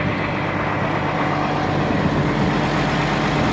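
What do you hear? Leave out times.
CAT 345 excavator diesel engine running, heard from the operator's cab, with a steady even drone. This is the engine fault being shown, error code 268, an intermittent rise and fall in engine speed as if about to shut down, which the mechanic blames on the engine ECM's software.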